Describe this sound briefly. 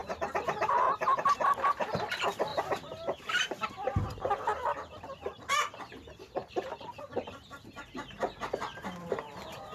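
A flock of chickens clucking close up, in quick runs of calls that swell and fade, with several sharp knocks among them.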